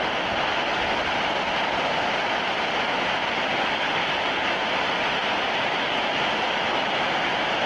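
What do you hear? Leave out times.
River rapids rushing, a steady, loud wash of whitewater.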